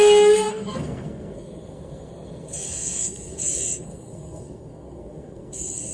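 Electric locomotive's horn holding one long steady note that cuts off about half a second in. After it there is a low steady rumble with three short hisses.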